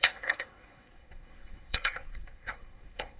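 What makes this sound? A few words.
wrench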